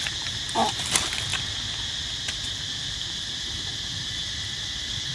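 Steady high-pitched insect chorus, faint and unbroken. About half a second in, a short squeak and a few brief clicks stand out.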